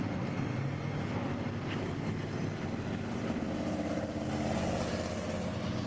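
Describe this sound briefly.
Muscle-car engines running and cars driving past on the street, with people's voices mixed in.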